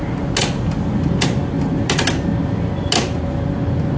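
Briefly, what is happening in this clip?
Sharp clicks of the front-panel knobs and switches on a Tektronix 7104 oscilloscope being worked: about eight clicks at irregular spacing, some in quick pairs, over a steady low hum.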